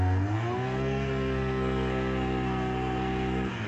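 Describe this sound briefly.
Datsu TR550 backpack brush cutter engine: a short burst of running that cuts out.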